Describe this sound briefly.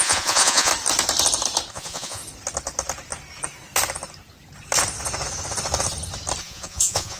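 LEGO Technic tracked RC vehicle, driven by two LEGO XL motors, with its plastic tracks and drivetrain clattering in a fast, dense run of clicks as it crawls through a shallow stream.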